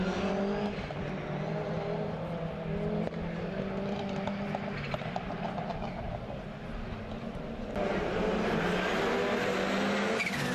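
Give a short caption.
Rallycross Super Cars racing, their engines revving hard and falling back again and again through gear changes as the cars pass.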